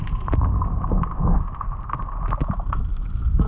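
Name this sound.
underwater ambience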